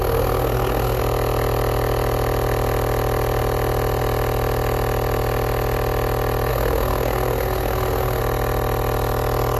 Sound effects > Objects / House appliances
MOTRElec-Samsung Galaxy Smartphone Massager, Turn On, Run, Off Nicholas Judy TDC
A massager turning on, running and turning off.
turn-off, massager, turn-on, Phone-recording, run